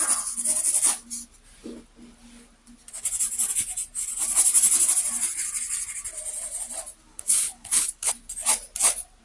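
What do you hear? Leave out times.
Graphite pencil scratching on sketchbook paper.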